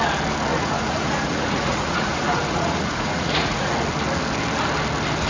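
Steady hiss and low hum of an old courtroom recording in a pause between speakers, with faint, distant voice fragments under the noise.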